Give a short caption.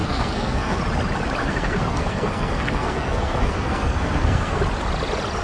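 Nature ambience of steady rain and falling water, a continuous even hiss, with short bird chirps and trills several times.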